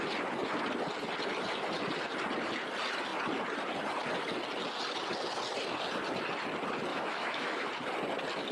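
Steady wind rush buffeting a helmet-mounted action camera on a motorcycle cruising at road speed.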